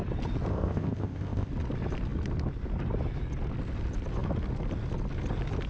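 Wind buffeting the camera microphone as a mountain bike rolls down a dirt singletrack, with scattered small clicks and rattles from the bike and the trail.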